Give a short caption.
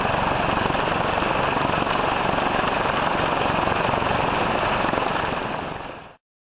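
Twin TF34 turbofan engines of an A-10 Thunderbolt II taxiing close by.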